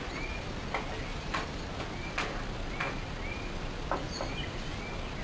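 Metal spoon scooping cubed avocado from its skin: a few faint, irregular clicks and taps. A small high chirp repeats steadily in the background, about every half second or so.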